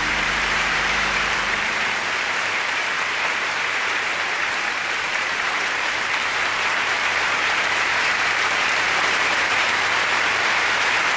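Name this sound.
applause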